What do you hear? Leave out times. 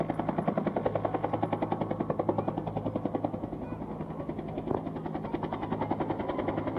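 Two-bladed helicopter flying low past, its main rotor making a rapid, even blade slap over a steady drone.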